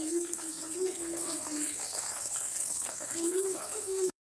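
Watery jackfruit curry boiling in a steel kadai, a steady bubbling hiss. It cuts off abruptly about four seconds in.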